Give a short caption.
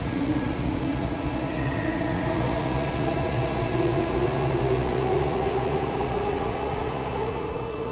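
Tokyo Metro 8000 series chopper-controlled train heard from inside a passenger car as it accelerates.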